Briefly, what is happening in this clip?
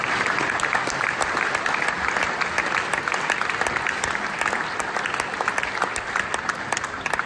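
Audience applauding in a theatre hall.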